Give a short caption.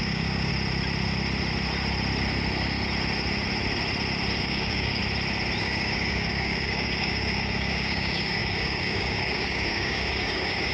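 Steady outdoor insect chorus.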